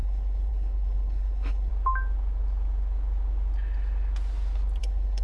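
Car engine idling steadily, heard from inside the cabin as an even low rumble. About two seconds in, a short rising two-note beep comes from the CarPlay voice search.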